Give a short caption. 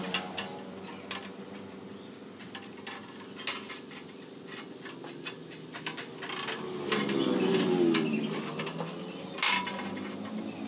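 Sharp metallic clicks and clinks as a perforated steel sheet and a steel ruler are handled and set against each other on a concrete floor.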